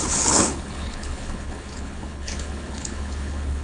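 Pho rice noodles slurped in one loud slurp lasting under a second, then chewing with a few faint, scattered mouth clicks.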